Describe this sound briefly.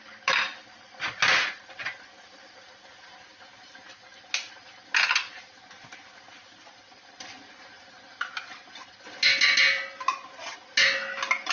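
Metal pots and utensils clinking and knocking: scattered sharp clanks with short metallic ringing, coming in clusters with quieter gaps between.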